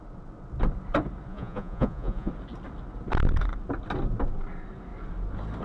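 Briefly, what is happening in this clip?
Fire engine's diesel engine idling with a steady low rumble.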